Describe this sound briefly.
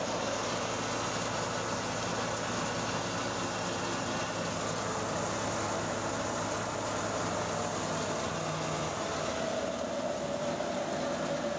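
Belt-driven wheat thresher threshing mustard, powered by a New Holland Ghazi 65 tractor's diesel engine: a steady machine drone with a held mid-pitched tone over the engine's low hum.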